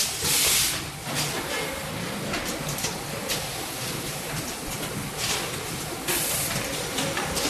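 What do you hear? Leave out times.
Napkin tissue packing and sealing machine running: a steady mechanical clatter.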